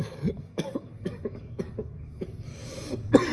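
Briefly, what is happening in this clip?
A man coughing in a run of short, sharp coughs after inhaling from a disposable vape pen.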